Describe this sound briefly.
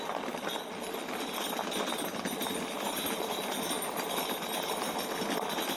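Mooncool TK1 electric trike rolling along a rough trail.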